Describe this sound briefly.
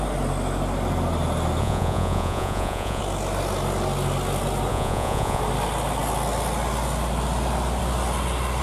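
Heavy diesel truck engine running under load as a loaded six-wheel truck pulls away round a bend.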